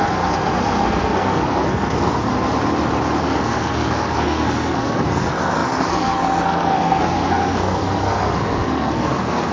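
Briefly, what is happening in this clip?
Go-kart engine running at racing speed, its pitch rising and falling again and again as it speeds up and slows down.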